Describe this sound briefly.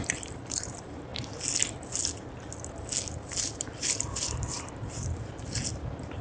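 Close-miked eating of rice and fish curry by hand: wet chewing and a rapid run of small mouth clicks, with the squish of fingers mixing rice into the gravy, over a low steady hum.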